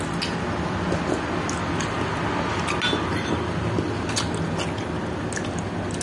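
Light clicks of a metal spoon against a ceramic soup bowl, with one sharper clink about two and a half seconds in, over a faint steady hum.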